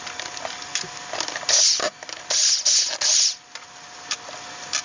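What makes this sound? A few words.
impact wrench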